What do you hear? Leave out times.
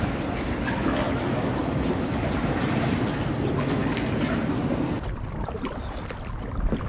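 Water sloshing around a kayak on a river, with wind on the microphone.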